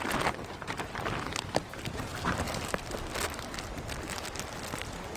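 A Ziploc plastic bag crinkling for under a second, then a steady light hiss with scattered soft crackles and ticks.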